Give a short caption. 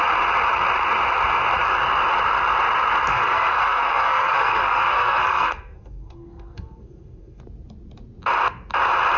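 Racal 25 VHF handheld radio's speaker hissing with FM receiver static, open squelch on channels without a voice.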